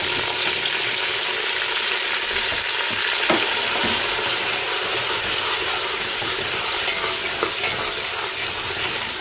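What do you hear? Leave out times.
Chopped onions, peppers and garlic sizzling steadily as they fry in hot oil in a large metal pot.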